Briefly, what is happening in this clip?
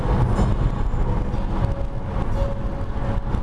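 Car driving at steady speed, heard from inside the cabin: a continuous low rumble of engine and tyres on the road.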